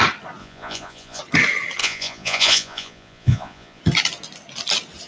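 Foil wrapper of a hockey card pack crinkling and being torn open by hand: irregular crackles, with a longer rip about one and a half seconds in and two dull knocks later on.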